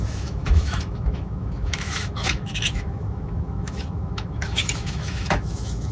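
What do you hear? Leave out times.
Hand sanding of wooden wing sheeting.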